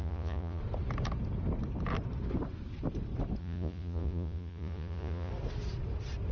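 Wind buffeting the microphone on an open boat on choppy water, a steady low rumble, with a few short clicks and knocks about half a second in and a quick run of them near the end.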